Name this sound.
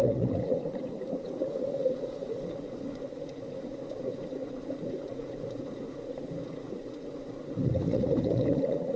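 scuba bubbles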